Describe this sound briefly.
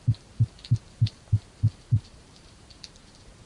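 Underwater through an action camera's housing.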